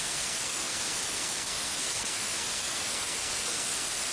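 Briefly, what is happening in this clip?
Loud, steady static hiss: an even rush of noise, strongest in the upper range, that does not change at all.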